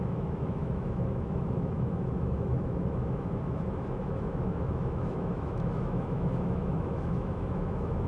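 Steady tyre and road noise heard inside the cabin of a Tesla Model 3 Highland electric car while driving: an even, low rumble.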